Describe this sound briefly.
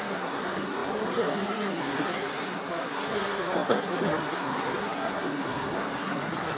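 Heavy construction machinery running with a steady engine hum over a constant rushing noise.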